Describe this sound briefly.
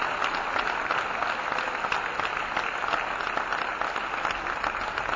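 Audience applauding.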